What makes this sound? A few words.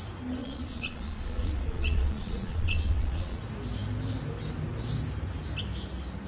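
bulbul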